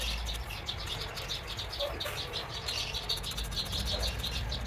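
A cricket chirping steadily, short high chirps at about eight a second.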